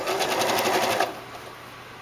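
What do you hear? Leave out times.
Janome 3160 sewing machine sewing a blind hem stitch in bursts.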